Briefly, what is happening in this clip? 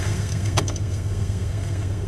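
Freight train of wood-chip hopper cars rolling through a grade crossing: a steady rumble of wheels on the rails, heard from inside a car.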